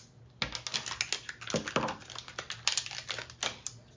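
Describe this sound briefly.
Sharp plastic clicks and rattles as a two-part 5-minute epoxy syringe is uncapped and handled with its clear plastic blister pack on a wooden table.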